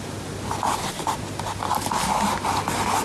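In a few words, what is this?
sticker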